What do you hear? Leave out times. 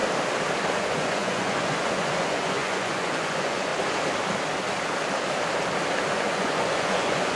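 Steady, even rushing noise with no distinct sounds standing out of it.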